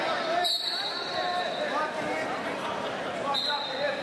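Referee's whistle blown about half a second in, a sharp steady blast of under a second that starts the wrestlers from the referee's position, then a second, shorter whistle blast near the end. Steady chatter of a gym crowd runs underneath.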